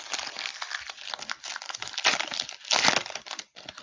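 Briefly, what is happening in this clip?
Foil trading-card pack wrappers, 2023 Topps Heritage High Number baseball packs, being torn open and crinkled by hand.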